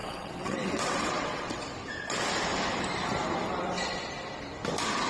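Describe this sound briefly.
Badminton rackets hitting a shuttlecock in a fast defensive rally.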